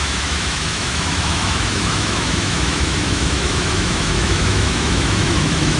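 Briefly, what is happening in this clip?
Water fountain jets spraying into a shallow pool, a steady hiss.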